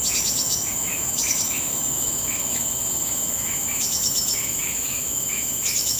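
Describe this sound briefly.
Crickets and other insects trilling in a steady high drone.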